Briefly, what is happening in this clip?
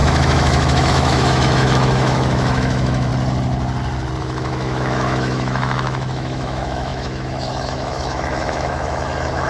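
Crop-spraying helicopter flying away: a steady hum of evenly spaced low engine and rotor tones under a broad whirr, fading gradually as it leaves.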